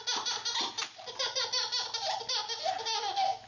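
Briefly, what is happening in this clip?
Baby laughing hysterically in long runs of rapid, high-pitched laughs.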